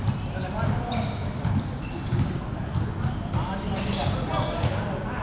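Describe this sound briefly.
Basketballs bouncing on a hard court during a pickup game, with players' voices calling out over a steady low rumble.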